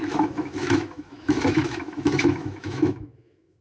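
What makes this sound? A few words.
toy washing machine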